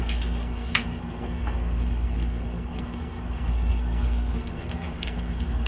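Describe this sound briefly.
Scattered light clicks and taps of plastic being handled: hands working a motorcycle helmet's visor while peeling its protective sticker film off.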